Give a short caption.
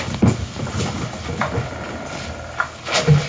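Kittens playing on a carpet and a fabric cat toy: irregular soft thumps, scuffles and patter from pouncing and scampering.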